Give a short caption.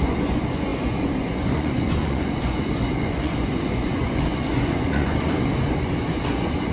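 Freight train of tank-container wagons rolling past on the rails.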